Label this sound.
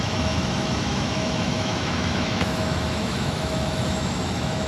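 jet airliner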